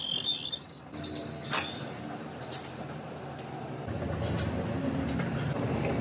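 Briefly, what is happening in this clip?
Metal lathe running while a cutting tool turns the face of a steel truck wheel rim plate, with a steady machine hum.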